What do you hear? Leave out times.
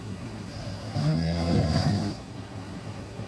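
A man snoring in his sleep.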